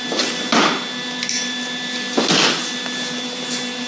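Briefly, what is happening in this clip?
A low hum with two sharp knocks.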